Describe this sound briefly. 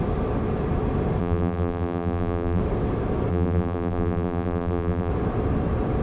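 Cooling fans of a Razer Core X eGPU enclosure running at full GPU load, a steady rushing fan noise.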